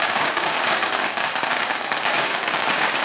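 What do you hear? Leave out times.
An 88-foot string of red firecrackers going off in one long, unbroken rapid crackle of bangs.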